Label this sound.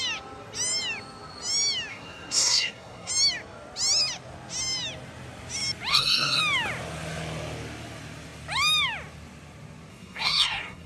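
kitten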